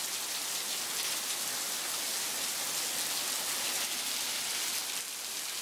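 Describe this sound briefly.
Heavy rain falling steadily on pavement and lawn, a dense, even hiss.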